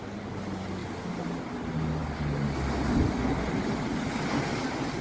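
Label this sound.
sea waves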